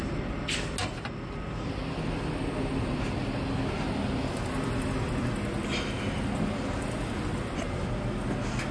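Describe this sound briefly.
Heavy diesel engine idling steadily.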